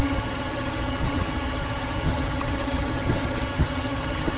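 Irregular soft taps and clicks of a computer keyboard and mouse, with a quick run of four sharp clicks about halfway through, over a steady electrical hum.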